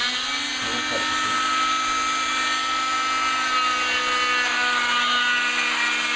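Electric oscillating cast saw switched on, its pitch rising briefly as the motor spins up, then running with a steady whine.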